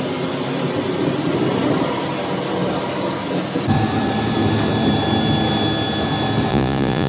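Steady roar of the forced-air blast feeding a coke-fired pit furnace, with a steady fan whine over it that shifts in pitch about halfway through.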